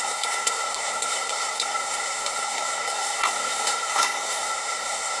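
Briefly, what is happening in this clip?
Swivel knife and strop handled on a granite countertop.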